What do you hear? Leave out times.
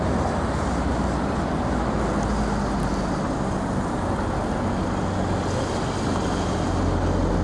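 Street traffic: cars running past.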